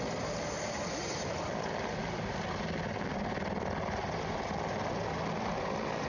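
Mil Mi-24/35 Hind attack helicopter in flight: the steady, loud noise of its twin turboshaft engines and five-blade main rotor.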